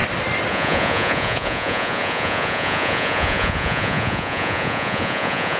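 Fast-flowing irrigation canal water rushing and splashing around elephants moving through it: a steady, even wash of water noise.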